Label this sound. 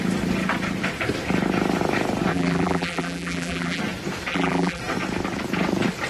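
cat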